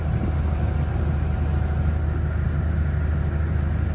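A boat's engine running with a steady low hum, heard from on board the boat.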